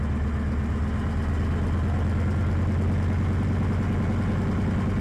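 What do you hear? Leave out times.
Biplane piston engine and propeller running steadily at low power while taxiing, heard from the open cockpit.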